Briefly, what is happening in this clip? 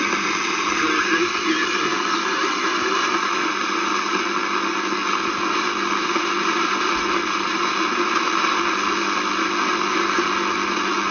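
Steady hiss of 80 m band noise from the loudspeaker of a wartime R109T valve receiver tuned to 3.615 MHz, with a faint low hum under it: no station is transmitting on the frequency between overs of the net.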